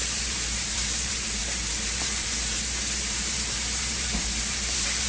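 Steady sizzle of food frying in a pan, with a low steady hum underneath.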